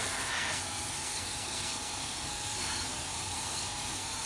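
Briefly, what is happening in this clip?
CO2 laser fabric-cutting machine at work: a steady hiss with a constant hum underneath, and short louder bursts now and then.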